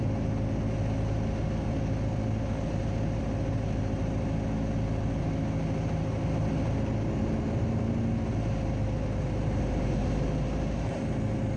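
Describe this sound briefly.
Single-engine light aircraft's engine and propeller droning steadily, heard from inside the cockpit at steady power on approach to the runway.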